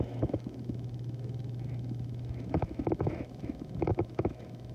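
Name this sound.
toy model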